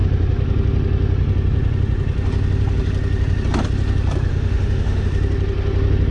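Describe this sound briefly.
Yamaha Ténéré 700's parallel-twin engine running steadily at low revs as the bike rolls slowly down a rutted dirt track.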